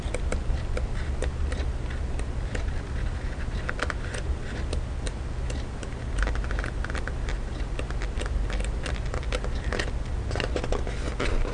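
Pages of a glossy photo book being riffled quickly with the thumb, a rapid, irregular run of light papery flicks and ticks in bursts, over a steady low hum.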